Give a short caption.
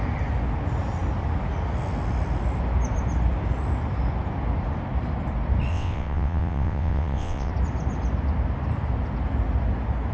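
Birds calling by a river: scattered short, high calls, some in quick runs of chirps, over a steady low rumble.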